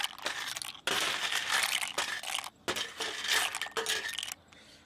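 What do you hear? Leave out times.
Cooked blood cockles in their shells clattering and clinking as they are scooped with a metal spoon off a steel tray and dropped into a clay mortar, in several bursts.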